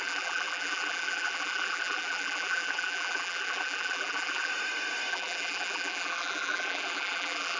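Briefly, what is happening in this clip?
Hand torch flame hissing steadily with a high whistling tone while heating a copper refrigerant-line joint at a filter drier for soldering.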